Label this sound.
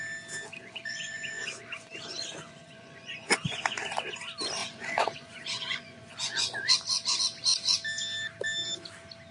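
digging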